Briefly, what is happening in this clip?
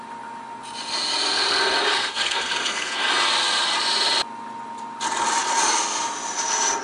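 Wood lathe running while small hook-tipped captive-ring scrapers cut into a spinning wooden spindle.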